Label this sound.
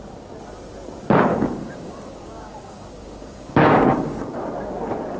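fireworks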